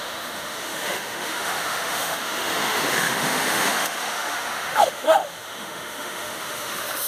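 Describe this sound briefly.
Small waves washing onto a sand-and-shingle beach in a steady surf wash.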